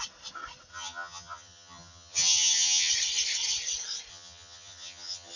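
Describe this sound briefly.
Car floor carpet being cleaned: a vacuum hose nozzle rasps and knocks irregularly against the pile.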